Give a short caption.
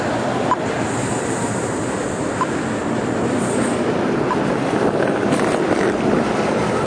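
Busy city street ambience.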